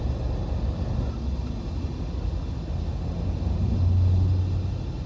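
Low, steady rumble of a car heard from inside the cabin, with a low hum that swells briefly about four seconds in.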